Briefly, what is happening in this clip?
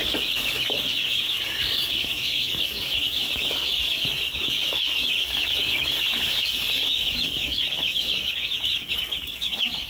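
A brood of baby chicks peeping continuously, many high-pitched peeps overlapping into a steady chorus.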